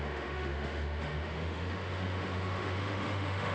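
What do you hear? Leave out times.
Level crossing bells ringing steadily while an SNCF TER regional multiple unit passes over the crossing.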